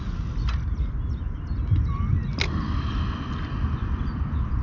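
Outdoor ambience: a steady low rumble with small birds chirping, broken about two and a half seconds in by a single sharp crack followed by a short hiss.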